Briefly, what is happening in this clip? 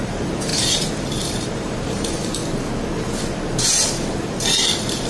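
A steel spoon scraping and clinking against a coated kadhai while tossing chopped chillies with pickle spices. There are a few short scrapes.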